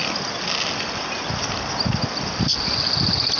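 Steady high chirring of insects, turning into a rapid pulsing trill for the last second, with low rolling scrapes of inline skate wheels on asphalt in the middle and one sharp click a little before the end.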